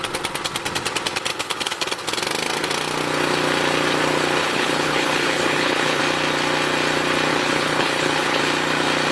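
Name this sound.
gas engine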